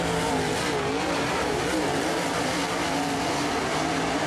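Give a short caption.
Dirt super late model race cars' V8 engines running hard around the oval, loud and continuous, the engine note rising and falling as the cars go through the turns and down the straights.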